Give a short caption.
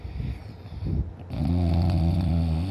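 A person in deep sleep snoring very loudly.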